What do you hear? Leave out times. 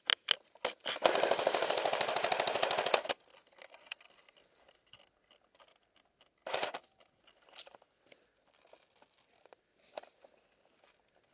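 Airsoft electric rifle (AEG) firing full-auto bursts.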